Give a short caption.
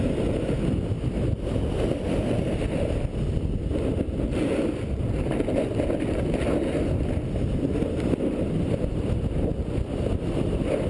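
Wind rushing over a skier's body-worn camera microphone while skiing downhill, a loud, steady low rumble that does not let up.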